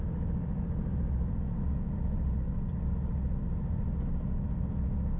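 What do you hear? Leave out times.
Scania R440 truck's diesel engine running steadily under way, with road noise, heard from inside the cab as a constant low drone.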